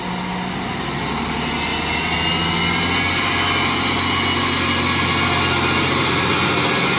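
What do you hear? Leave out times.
Class 711 diesel multiple unit idling at the platform with a steady engine hum.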